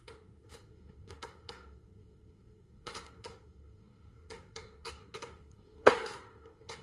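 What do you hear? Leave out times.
Scattered small clicks and taps of hands and a small tool working a steel pushrod wire into a servo arm and plastic linkage parts on an E-flite F-16 model jet.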